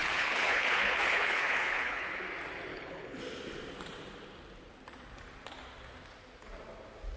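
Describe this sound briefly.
Spectators applauding a won point in a table tennis match.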